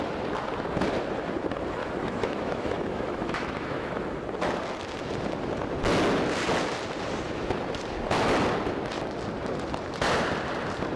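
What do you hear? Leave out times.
New Year's fireworks going off at close range: a steady hiss and crackle, with firework fountains among the sources, cut through by many loud bangs.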